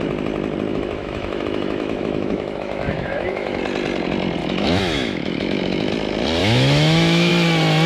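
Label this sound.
chainsaw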